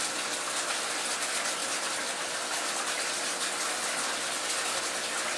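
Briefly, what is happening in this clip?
Aquarium aeration: a stream of air bubbles rising and breaking at the water surface of a fish tank, giving a steady, crackling bubbling, with a steady hum underneath.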